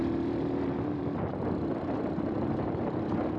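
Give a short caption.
Dirt bike engine running steadily as the motorcycle is ridden along a dirt road.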